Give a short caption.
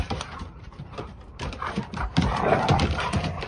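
Two dogs play-fighting on a wooden deck.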